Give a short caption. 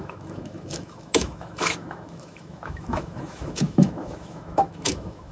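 Close handling noise from hands working at a chest-mounted action camera.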